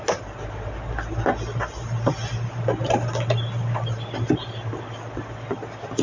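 Jigsaw puzzle pieces being picked up and pressed into place on a tabletop: scattered light clicks and taps, two sharper ones within the first two seconds, over a faint low hum.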